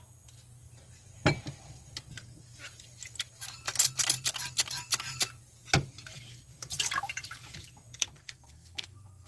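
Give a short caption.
Filtered gold-bearing aqua regia solution poured from one glass beaker into a larger glass beaker, splashing and trickling in four spells, with light clinks of glass.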